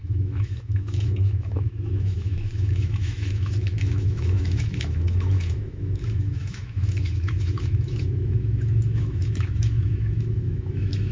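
Close-up chewing of a cheeseburger, with wet mouth clicks and small crackles, over a loud steady low rumble that sets in just after the start.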